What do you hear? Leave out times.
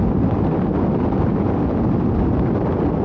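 Steady wind and road noise of a car driving along a country highway.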